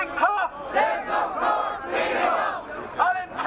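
Crowd of protesters shouting a protest chant together, in a run of short shouted phrases with brief gaps between them.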